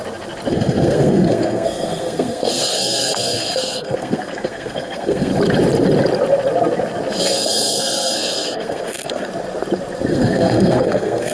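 Scuba diver breathing through a regulator underwater: a bubbling rumble on each exhalation, followed by a hissing inhalation, about three breaths.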